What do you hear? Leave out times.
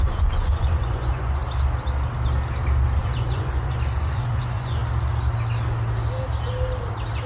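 Wild songbirds chirping and singing throughout, over a steady low rumble on the microphone.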